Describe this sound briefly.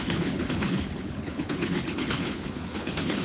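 Freight train cars (tank cars and boxcars) rolling past at close range.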